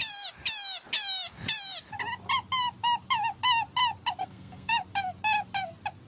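European hare crying: five loud, high cries that fall in pitch, then a rapid run of shorter falling cries, about four a second, over a low steady hum.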